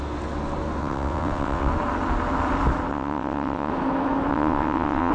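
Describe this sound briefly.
Kaabo Wolf King GT electric scooter's dual hub motors whining under acceleration.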